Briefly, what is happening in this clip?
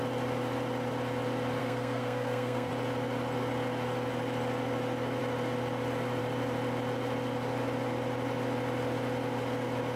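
GM TDH-5303 transit bus's Detroit Diesel two-stroke engine running steadily, its pitch holding level throughout, with an even hum of road and drivetrain noise under it.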